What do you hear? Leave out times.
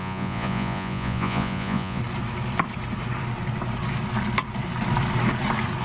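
Pork and onions simmering in an electric cooking pot: a steady low hum and bubbling, with occasional clicks of a utensil against the pot.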